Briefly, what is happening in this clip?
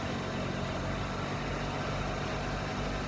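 Golf cart driving along at a steady speed: a steady low motor hum over a constant rushing noise, with no change in pitch or level.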